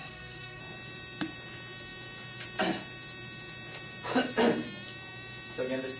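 Steady electrical hum with a thin high whine, broken by a single click about one and a half seconds in and a brief voice sound a little past the middle.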